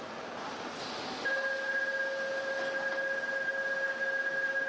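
Korail commuter train's door-closing buzzer: a steady two-pitch tone that starts about one and a half seconds in and holds for about four seconds while the doors close, over a steady hiss from the standing train. A short burst of air hiss comes near the end as the doors shut.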